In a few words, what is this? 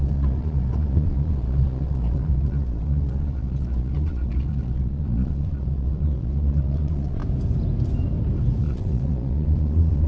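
car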